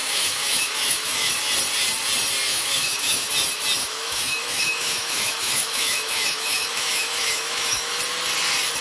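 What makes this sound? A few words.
angle grinder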